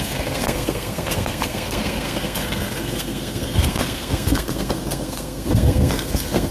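A few faint, irregular footsteps crunching on gravel, spread out with pauses, a little louder near the start and again near the end.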